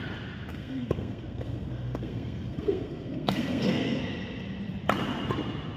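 Badminton rally: several sharp cracks of rackets striking a shuttlecock, the hardest about three and a half and five seconds in, with short high squeaks of court shoes on the floor.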